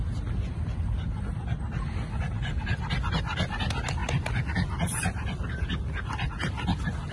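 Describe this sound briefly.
American bully puppy panting.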